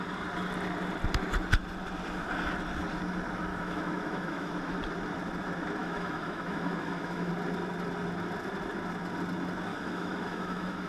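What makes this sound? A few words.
jet ski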